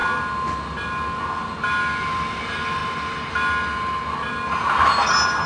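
The Proto-Sound 3.0 sound system of an MTH HO-scale Erie Triplex steam locomotive model playing its locomotive bell, struck about every two seconds, with a burst of steam hiss about four and a half seconds in.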